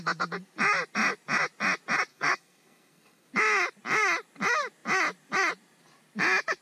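Mallard duck call blown close by: a fast rattling chatter, then three strings of short quacks at about three a second, with short pauses between them.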